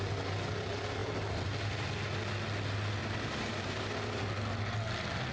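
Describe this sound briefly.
Demolition derby cars' engines running together as a steady low drone, with no separate crash stands out.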